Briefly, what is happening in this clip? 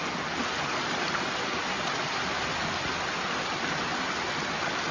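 Small rocky brook running over stones and low cascades: a steady rush and splash of water.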